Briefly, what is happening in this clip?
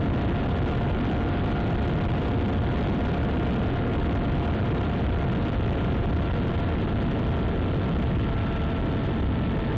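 RC airplane's motor and propeller heard from an onboard camera: a loud, steady whine at an almost constant pitch over heavy rushing wind noise.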